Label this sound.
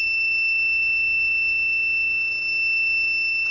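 alarm buzzer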